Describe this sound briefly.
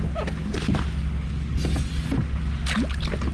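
Small splashes of water against a jet ski's hull, with scattered clicks and knocks from the fishing rod and gear and a few louder thuds, over a steady low hum.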